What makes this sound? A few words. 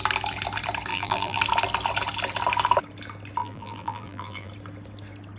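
pouring liquid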